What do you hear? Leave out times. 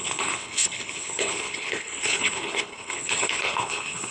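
A sheet of A4 paper rustling and crinkling in the hands as it is folded and shaped into a paper cap, with scattered sharp crackles.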